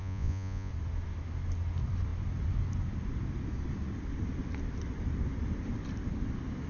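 Steady low outdoor rumble with a few faint, light ticks scattered through it.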